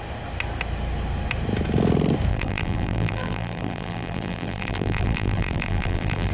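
City bus interior while driving: a steady low engine and road rumble, with irregular sharp clicks and rattles from the bus body and fittings, and a louder rattling burst about two seconds in.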